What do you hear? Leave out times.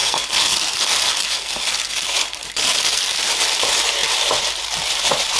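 Tissue paper rustling and crinkling as it is folded and wrapped around a mug by hand, in continuous handling with a couple of short pauses.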